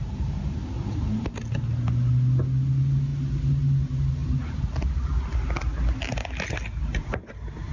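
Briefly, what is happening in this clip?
Lamborghini Countach's V12 engine running with a deep, steady note, swelling at times.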